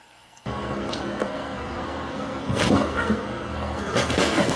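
Cats scuffling and leaping on a wooden floor: a few short thumps and scrabbles, the strongest about two and a half seconds in and a cluster near the end, over steady background noise.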